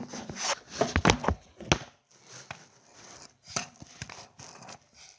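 Irregular knocks, taps and rubbing from things being handled close to the microphone, loudest about a second in, quieter after that.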